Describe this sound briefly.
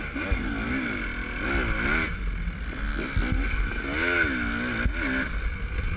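Dirt bike engine running under load, its pitch rising and falling over and over as the throttle opens and closes on a rough trail, with knocks from bumps and wind on the microphone.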